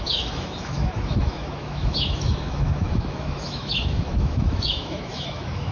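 A bird chirping over and over, short high notes about once a second, over a low background rumble.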